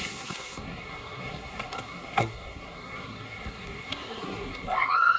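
Fat-tyre mountain bike rolling through snow towing a sled, with wind rumbling on the bike-mounted camera's microphone and a few small clicks. Near the end a loud high-pitched squeal rises, holds for about a second and a half, then drops away.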